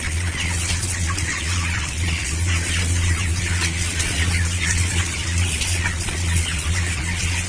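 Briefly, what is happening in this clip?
A large flock of 23-day-old broiler chickens in a closed house, many birds clucking and calling at once in continuous chatter. A steady low hum runs underneath.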